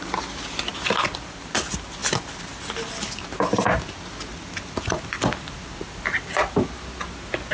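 Tarot cards being handled on a table: irregular taps, clicks and short rustles, about a dozen, with no steady rhythm.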